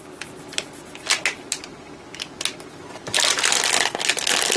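Clear cellophane bag being handled: a few light clicks and taps, then from about three seconds in a dense, loud crinkling of the plastic.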